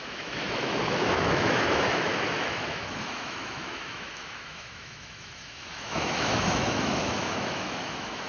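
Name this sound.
surf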